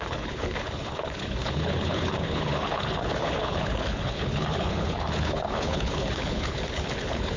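Pickup truck slowly towing a bass boat on its trailer over gravelly pavement: steady tyre and road noise with scattered small clicks and rattles over a low engine hum.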